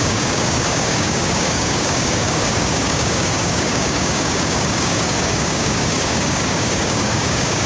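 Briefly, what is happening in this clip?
The Rhine Falls, a large waterfall, with a big volume of white water pouring over rocks: a loud, steady rush of falling water that never lets up.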